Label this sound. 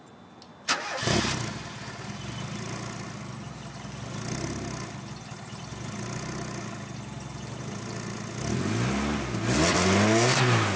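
car exhaust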